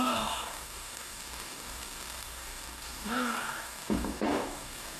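Zucchini slices sizzling steadily on a hot griddle. Short wordless vocal sounds come just after the start and again about three seconds in, and a few sharp clicks follow near the end.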